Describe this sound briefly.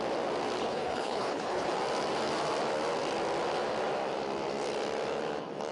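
A pack of racing ATVs (quads) on a dirt flat track, many engines running at high revs with pitches wavering as the riders go through the turns.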